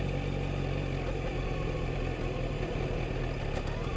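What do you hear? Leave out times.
Kawasaki Z900RS inline-four engine running through its stock full exhaust system, heard from the rider's seat.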